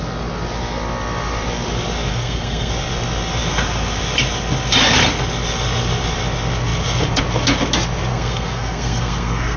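Steady low machine hum, with a few short knocks and clatters as hands handle the air-conditioning condenser's sheet-metal panel.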